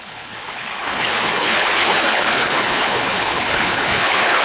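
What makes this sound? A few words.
surf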